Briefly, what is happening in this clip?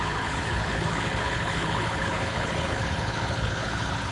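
Caterpillar CW34 pneumatic-tyred road roller's diesel engine running steadily as the roller rolls over fresh asphalt. It is a constant low engine hum with a thin steady tone above it.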